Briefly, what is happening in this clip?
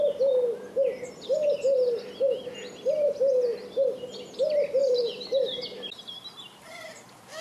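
Eurasian collared doves cooing, the persistent three-note coo repeated over and over, with other small birds chirping faintly and high above.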